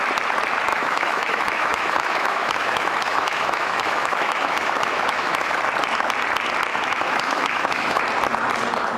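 Audience applauding steadily, a dense patter of many hands clapping that dies away near the end.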